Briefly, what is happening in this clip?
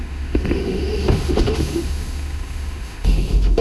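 Cannondale Habit SE mountain bike riding over a dirt trail covered in dry leaves: tyres crunching through the leaves and soil with clicks and rattles from the bike, in two bursts.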